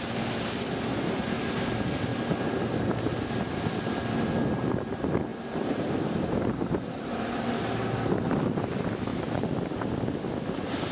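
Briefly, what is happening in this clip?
Small fishing boat under way at sea: wind buffeting the microphone and water rushing along the hull, with the boat's engine running steadily underneath.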